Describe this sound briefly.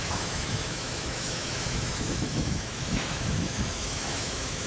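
Hose-fed spray gun hissing steadily as it sprays liquid waterproofing membrane onto a flat roof, with a steady low hum underneath.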